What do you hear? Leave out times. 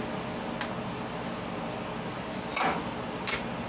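Rolling pin knocking on a countertop as bread dough is rolled out: about five short, sharp knocks.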